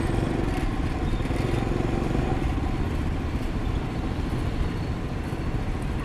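Steady city street traffic, mostly motorbikes, running by with a low rumble.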